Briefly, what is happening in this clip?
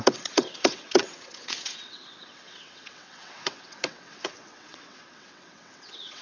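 Knife blade chopping and prying chaga (birch conk) off a birch trunk.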